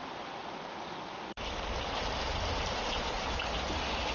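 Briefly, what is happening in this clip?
Steady hiss of outdoor background noise.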